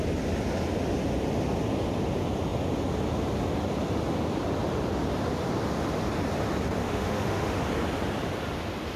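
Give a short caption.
Ocean surf.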